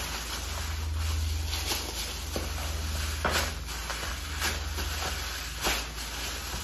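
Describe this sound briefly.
Plastic-gloved hands kneading and squishing a sticky mixture of dates and crushed nuts on a plastic tray: soft irregular squelches and crinkling of the loose plastic gloves, with scattered small clicks.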